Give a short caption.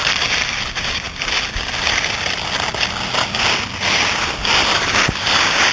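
Dry fallen leaves crackling and rustling as Yorkshire terrier puppies and a person move through them.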